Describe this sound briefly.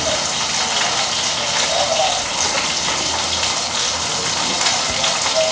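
Pork chops frying in oil in a pan: a steady sizzle with small crackles throughout.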